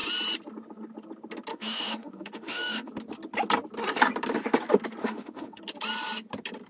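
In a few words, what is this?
cordless drill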